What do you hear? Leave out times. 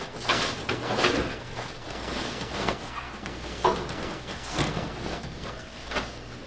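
Plastic tarpaulin rustling and crackling as it is dragged off a stall counter and gathered up, with several louder swishes as it is bunched and folded.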